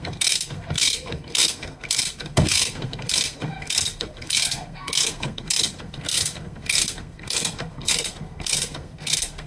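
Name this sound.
ratchet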